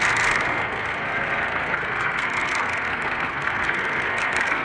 Mega Bridge, Bangkok lifting gantry
Samut Prakan, Thailand